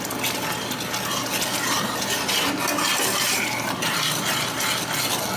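A utensil stirring thick homemade barbecue sauce of butter, brown sugar, honey and ketchup in a pan, scraping and tapping against the pan, over a low steady sizzle from the heated pan.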